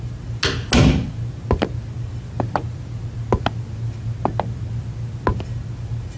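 Hard-soled shoes stepping slowly across a tiled office floor, roughly one step a second. About half a second in, a heavy door shuts with a loud thud, the loudest sound here.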